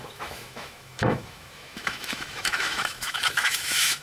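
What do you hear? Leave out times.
Handling noise.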